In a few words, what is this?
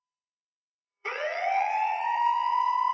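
siren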